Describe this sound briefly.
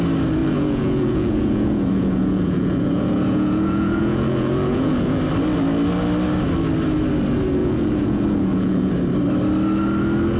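Tour Modified race car's V8 engine at racing speed, heard from inside the cockpit.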